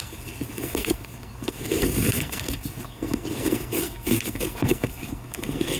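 Old lace being pulled out through the eyelets of a Keen Targhee III hiking boot: scattered small clicks and rubbing rustles, with the sharpest click about four and a half seconds in.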